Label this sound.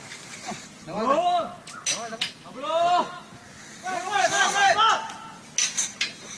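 crowd shouting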